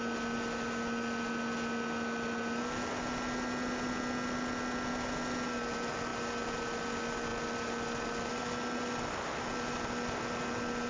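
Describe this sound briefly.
Skywalker FPV plane's electric motor and propeller, heard aboard: a few faint knocks.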